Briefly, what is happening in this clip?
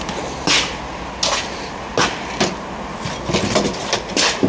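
Light knocks and clicks, about a dozen spread unevenly, as a sport mirror is held and shifted against a car door to try its fit.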